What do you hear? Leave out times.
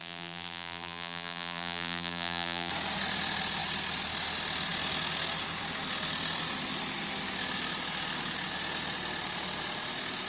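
Massey Ferguson 385 tractor's four-cylinder diesel engine running steadily while the tractor pushes sand with its front blade.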